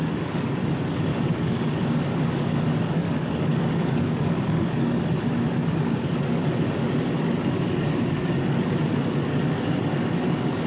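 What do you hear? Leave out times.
Steady low rumble of a car's engine and tyres on the road, heard from inside the cabin while driving in slow traffic.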